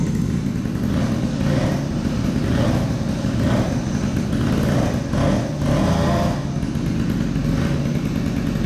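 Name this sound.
moped engine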